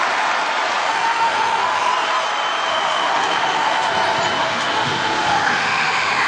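A basketball being dribbled on a hardwood court, the bounces coming through most clearly in the second half, over the steady noise of a large arena crowd.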